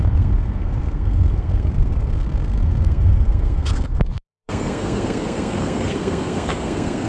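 Car road noise heard from inside the cabin: a steady low rumble of engine and tyres, with a short high squeak just before it cuts off about four and a half seconds in. Then a steady rushing hiss of flowing river water and wind on the microphone follows.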